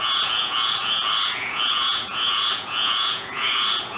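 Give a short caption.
Frog chorus.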